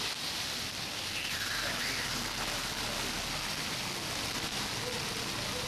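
Marbled beef slices sizzling steadily on a hot iron griddle over charcoal, the fat spitting as they sear.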